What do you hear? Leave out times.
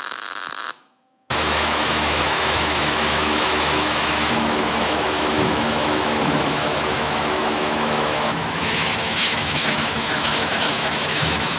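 Bodywork on a VW Beetle's steel floor pan.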